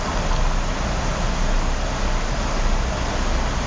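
Steady, even hiss with a low hum beneath it, unchanging throughout; no distinct handling clicks stand out above it.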